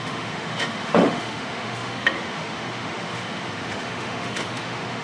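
A wrench clinking on the metal of a car's rear drum brake backing plate while the wheel cylinder's brake line fitting and bolts are worked loose from behind: a few scattered sharp clinks, the loudest about a second in, over a steady background hum.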